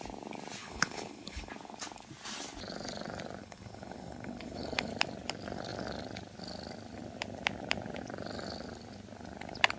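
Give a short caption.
Cat purring close up, a steady low rumble with scattered small clicks.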